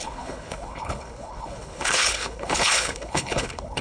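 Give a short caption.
Hands handling and resetting a homemade plastic-bottle bird trap: scattered sharp clicks, crackles and knocks from the thin plastic bottle, its cut-off door and the wire lever, with several louder knocks spread through.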